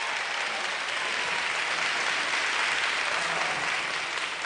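Large audience of children and adults applauding, the clapping swelling toward the middle and easing off slightly near the end.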